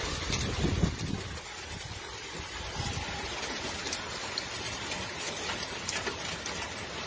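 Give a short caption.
Steady rushing water noise of floodwater.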